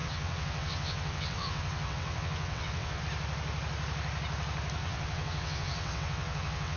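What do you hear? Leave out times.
Steady low throbbing drone, like a distant engine, under a continuous high-pitched insect buzz.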